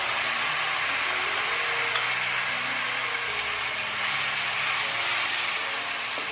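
Kudampuli (Malabar tamarind) soaking water poured into hot oil and masala in a kadai, setting off a loud, steady sizzle as the liquid hits the hot pan. The sizzle eases slightly near the end as the masala is stirred into it.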